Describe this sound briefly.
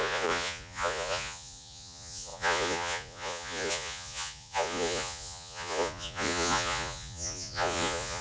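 Shallow pond water splashing and sloshing in irregular bursts as a person wades through it and sweeps a hand scoop net through the water.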